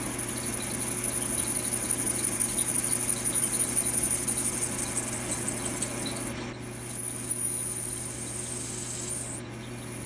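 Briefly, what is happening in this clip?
10-inch Logan metal lathe running with a steady motor and drive hum while a ground high-speed-steel tool cuts a thread relief groove into the spinning workpiece.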